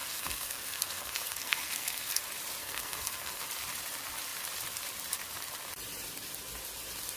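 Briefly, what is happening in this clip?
Kimchi-and-seafood pancake batter sizzling in hot oil in a nonstick frying pan.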